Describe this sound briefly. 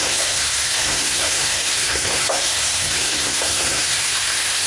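Sliced beetroot, potato and shallots sizzling steadily in coconut oil in a non-stick frying pan over a low gas flame, with a few light clicks as the vegetables are stirred.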